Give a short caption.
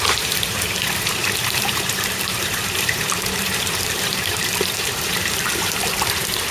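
Small lawn sprinkler spraying water onto wet pavement: a steady hiss of spray and pattering, with scattered short clicks and splashes.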